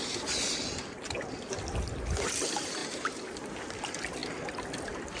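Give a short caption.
Small waves lapping against a rocky lakeshore, with wind rumbling on the microphone now and then.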